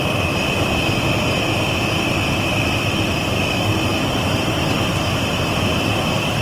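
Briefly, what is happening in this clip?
Summer dusk ambience: a steady insect chorus of crickets or katydids, with a constant low rumble underneath.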